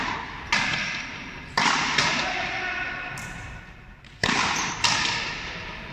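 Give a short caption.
Frontenis rally.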